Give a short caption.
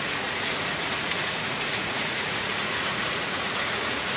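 Hail falling heavily: a steady, dense hiss of countless small hailstone impacts that does not let up.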